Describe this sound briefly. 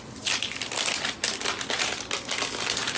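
Crinkling and rustling of a saree being unfolded and handled.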